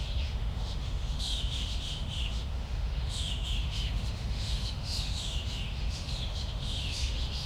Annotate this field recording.
it's remarkable colder today, and also the frequency of the toad's call is lower and they call less frequent. But frogs seem to be more active, (Sony PCM D50, DPA4060)